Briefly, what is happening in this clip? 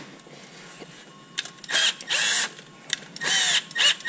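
Red cordless power driver running in the bolts of a battery hold-down bracket.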